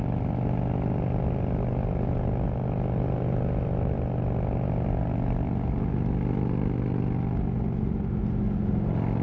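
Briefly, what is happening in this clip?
Harley-Davidson V-twin motorcycle engine running steadily while riding along at road speed.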